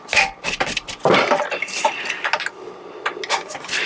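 Hand tools clinking and knocking against the metal fittings around the fuel filter of a Perkins 4108 diesel engine: a handful of sharp metal clicks, the loudest about a second in.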